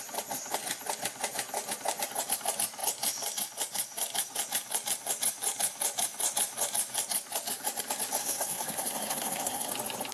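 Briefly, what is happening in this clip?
Jensen Model 50 toy steam engine starting up.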